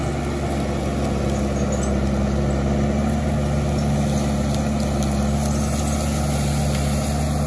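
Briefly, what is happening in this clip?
1994 Timberjack 240A cable skidder's diesel engine running steadily under load as the machine drags a hitch of logs.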